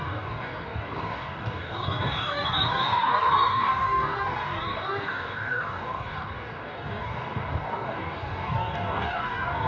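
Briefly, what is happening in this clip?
General hubbub of a busy indoor volleyball hall: many overlapping voices of players and spectators calling and chatting, with volleyballs bouncing and being hit on the courts.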